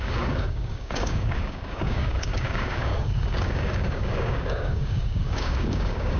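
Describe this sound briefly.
Wind buffeting the microphone as a mountain bike runs fast downhill on a dry dirt trail, with tyre noise on the dirt and frequent sharp knocks and rattles from the bike over bumps and rocks.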